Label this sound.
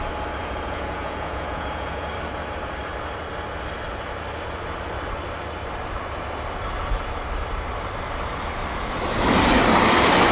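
passing train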